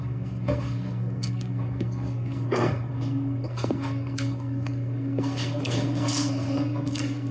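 Eating seafood soup by hand: chewing and small clicks of picking at the food and shells, with one sharp click about two and a half seconds in. A steady low hum runs underneath.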